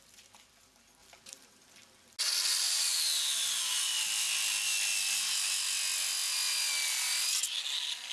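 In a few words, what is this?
angle grinder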